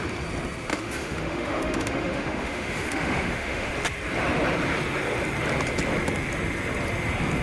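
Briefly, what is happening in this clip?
Stump-removal machine at work: its engine runs steadily under scattered sharp cracks and knocks.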